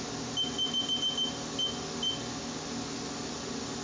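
Haas CNC control keypad beeping as keys are pressed: a quick run of short, high beeps, two single beeps near the middle, and another at the end, over a steady machine hum.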